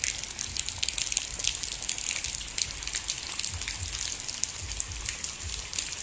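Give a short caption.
Light rain falling, with many small drops ticking on leaves and the wet brick road, over a low rumble.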